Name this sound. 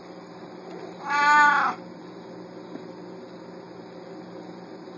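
cat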